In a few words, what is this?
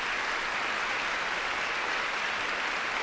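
audience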